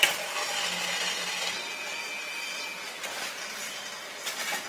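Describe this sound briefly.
Stainless steel idli steamer on the stove.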